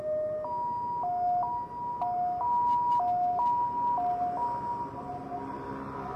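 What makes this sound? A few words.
siren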